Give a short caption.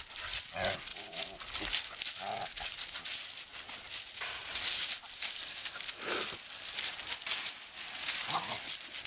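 Puppies play-wrestling and rolling on a gravel floor: a continuous crunch and crackle of shifting stones under their paws and bodies, with a few short puppy noises scattered through it.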